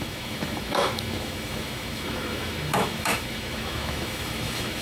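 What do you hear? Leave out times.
Small plastic dollhouse pieces clicking and tapping as a child handles them.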